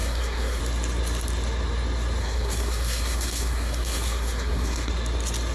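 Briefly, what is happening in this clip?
Paper leaflets and tissue wrapping rustling and crinkling as they are handled, with a few sharp clicks or taps. A steady low hum runs underneath.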